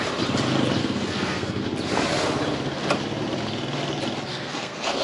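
A car in motion: the engine running steadily under road noise, with wind buffeting the microphone.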